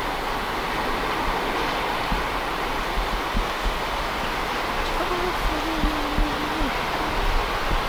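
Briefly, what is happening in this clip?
Ocean surf washing onto a sandy beach.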